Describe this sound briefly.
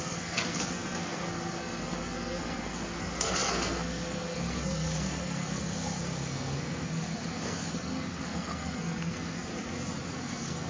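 CAT 320D excavator's six-cylinder diesel engine running steadily under hydraulic load.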